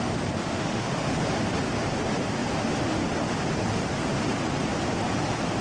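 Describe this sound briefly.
Waterfall.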